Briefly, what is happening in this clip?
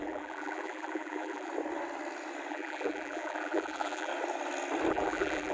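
Massey Ferguson 185 tractor's four-cylinder diesel engine running steadily under load as it drives its tracks and rotary tiller through flooded paddy mud, with wind gusting on the microphone.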